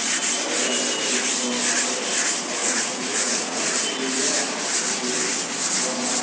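Chalkboard eraser wiping chalk off a blackboard in quick back-and-forth strokes, a rhythmic scrubbing hiss.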